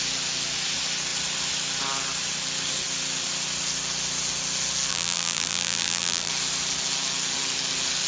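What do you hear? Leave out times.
Pressure washer running steadily: the motor hums under the hiss of the turbo nozzle's jet spraying a brick wall and concrete.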